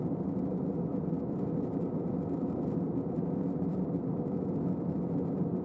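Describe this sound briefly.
Steady cabin noise inside an Airbus A321-212 in flight: a constant low rush of its CFM56 engines and the airflow over the fuselage, heard from a window seat over the wing.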